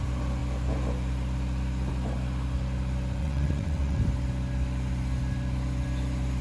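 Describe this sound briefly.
Diesel engine of a JCB JS190LC tracked excavator running steadily while the boom and bucket are worked hydraulically.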